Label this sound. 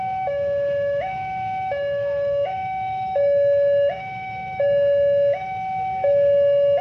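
level crossing alarm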